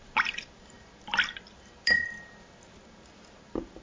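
A watercolour brush is swished twice in a jar of rinse water and then tapped once on the glass rim, a sharp click with a short ringing ping. A soft knock follows near the end.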